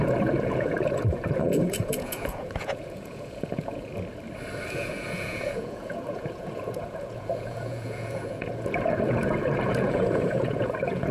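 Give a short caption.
Scuba breathing underwater.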